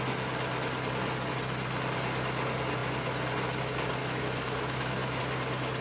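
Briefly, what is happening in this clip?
Self-propelled beach cleaner running steadily: its engine drives the shaking debris sieve, sifting sand and leaves, with a constant low hum under a steady hiss.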